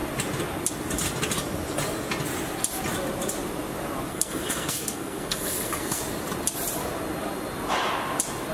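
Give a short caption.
Car assembly line din.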